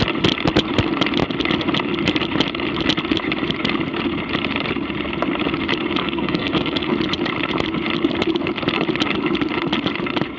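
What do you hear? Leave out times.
Action-camera ride noise from a mountain bike on rough ground: a steady rumble of wind and tyres.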